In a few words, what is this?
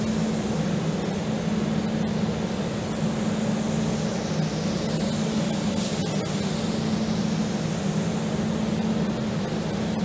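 spray gun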